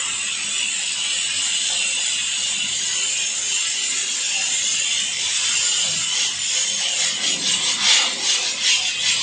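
A steady hiss, joined about six seconds in by fast, even scraping strokes, several a second, like something being scrubbed or scraped by hand.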